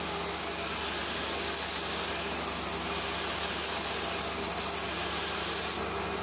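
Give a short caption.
Truck-mounted carpet cleaning machine running steadily while a Mytee 8300EZ two-jet wand sprays hot water and sucks it back up from the carpet: a continuous rushing of suction and spray over the hum of the machine.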